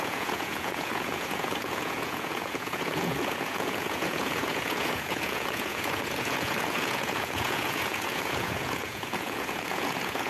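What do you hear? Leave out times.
Steady rain falling, an even patter of many drops.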